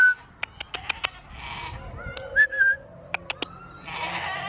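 Goats bleating, with two short, high whistle-like notes and two quick runs of sharp clicks between the calls.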